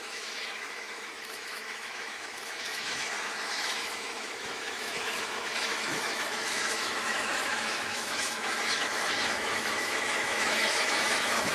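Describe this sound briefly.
Cripple Creek & Victor narrow-gauge steam locomotive No. 2 approaching with its coaches, growing steadily louder. A wavering steady tone runs over the train noise.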